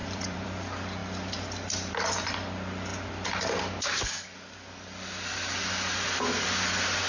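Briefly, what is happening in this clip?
Pneumatic nail gun firing into hardwood moulding.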